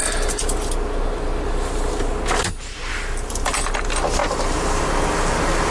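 Volvo semi truck idling with a steady hiss from a leak in its compressed-air system. A sharp click comes about two and a half seconds in, and light jingling rattles come near the start and around four seconds.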